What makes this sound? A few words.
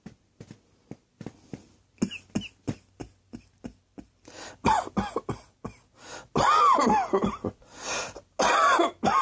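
cough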